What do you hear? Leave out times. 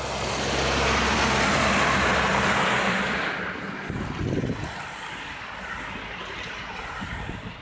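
A lorry passing close by on the road.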